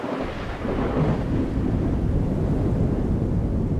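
Thunder: one long, low rumble that starts suddenly, swells over the first second and keeps rolling.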